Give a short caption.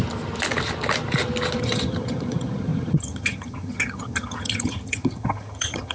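Eating cup tteokbokki: quiet chewing and scattered short clicks and taps of a utensil against the paper cup.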